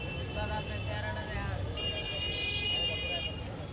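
Busy street noise of voices and traffic rumble, with a horn held for about a second and a half in the second half. Under it, hot oil bubbles in a large wok as battered pieces fry.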